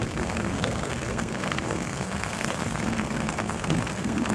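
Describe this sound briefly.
Steady rain falling, a constant hiss with many sharp individual drop ticks close by.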